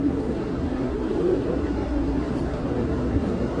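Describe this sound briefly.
Seoul Metro Line 2 subway car heard from inside while running between stations.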